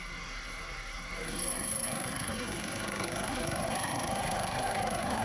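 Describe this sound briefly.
Proxxon PD 250/e mini lathe running, its three-jaw chuck spinning while the tool turns a short piece of steel bar.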